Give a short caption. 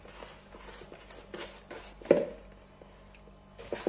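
Hands kneading soft yeast dough in a plastic bowl.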